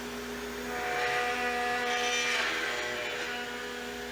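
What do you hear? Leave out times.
CAMaster Stinger SR-34 CNC router spindle milling a formed Boltron (Kydex-type) thermoplastic holster blank.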